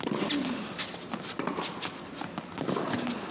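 Tennis ball struck back and forth with rackets in a rally, three sharp hits about 1.3 seconds apart, with players' quick footsteps on the hard court between them.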